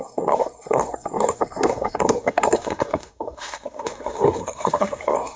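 Footsteps pushing through undergrowth: leaves and brush rustle and crackle in an irregular run of bursts, with a brief pause about halfway through.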